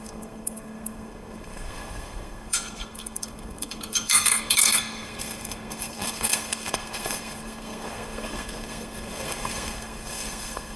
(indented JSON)
{
  "title": "San Abbondio, Kirche im Innenraum",
  "date": "2010-12-25 12:50:00",
  "description": "San Abbondio, Aussicht auf Lago Maggiore, Tessinerdorf, Kirche, schönster Kirchplatz über dem See",
  "latitude": "46.11",
  "longitude": "8.77",
  "altitude": "319",
  "timezone": "Europe/Zurich"
}